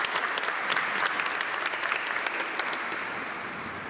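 Audience applauding, many hands clapping, slowly fading toward the end.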